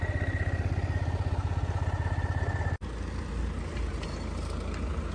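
John Deere tractor's diesel engine running, heard from the driver's seat as a fast, even pulse. After a cut about two and a half seconds in, a tractor engine runs more steadily while pulling a potato planter, with a few light clicks.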